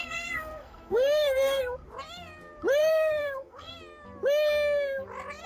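A black house cat meowing over and over. There are three loud, drawn-out meows about a second and a half apart, each rising at the start and then holding, with shorter, softer meows between them.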